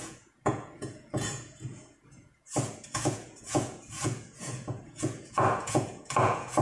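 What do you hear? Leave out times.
Chinese cleaver chopping shallots and garlic on a bamboo cutting board: sharp knocks of the blade on the wood in quick runs of several strokes, with short pauses between.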